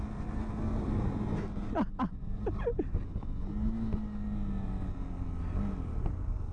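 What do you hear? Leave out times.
KTM 390 Adventure's single-cylinder engine running as the bike rides along a dirt track, with heavy wind and road noise on the microphone.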